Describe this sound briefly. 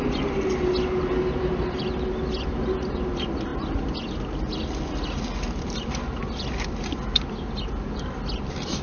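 Paper food wrapper crackling and small clicks of eating, over a low steady rumble inside a car.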